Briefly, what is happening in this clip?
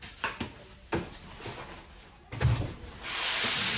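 Cardboard carton and plastic packing being pulled off a new washing machine.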